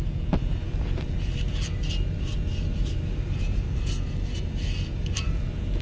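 Steady low hum of workshop background noise, with scattered faint clicks and ticks.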